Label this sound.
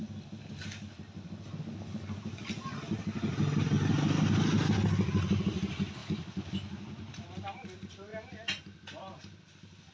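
road traffic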